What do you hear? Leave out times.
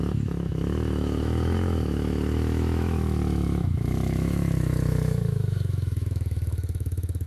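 Vehicle engines running loud and close on a rough hill climb, their pitch rising and falling as they labour up the slope.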